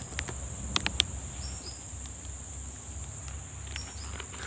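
Insects droning in one steady high-pitched note, with a few short falling chirps over it and a couple of sharp clicks about a second in.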